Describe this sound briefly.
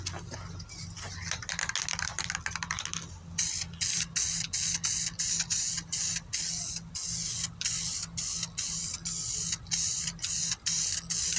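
Aerosol spray paint can hissing steadily as paint is sprayed.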